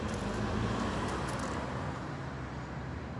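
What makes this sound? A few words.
motorcycle engine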